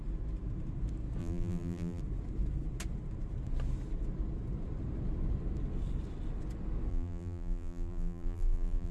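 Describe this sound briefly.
Steady low rumble of engine and road noise inside the cabin of a moving Tata Altroz, driven by its 1.2-litre three-cylinder petrol engine.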